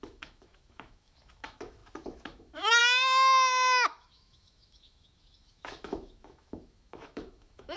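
Nubian goat kid bleating loudly: one long call at a steady pitch about two and a half seconds in, and another starting near the end. Faint clicks and knocks are heard between the calls.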